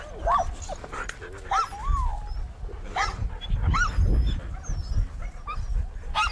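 Dogs yipping and whining in short calls that rise and fall in pitch, about five times, over a low rumble from the harness-mounted GoPro moving against the dog's fur.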